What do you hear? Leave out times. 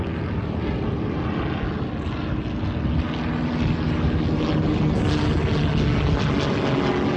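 Propeller aerobatic plane's engine droning overhead.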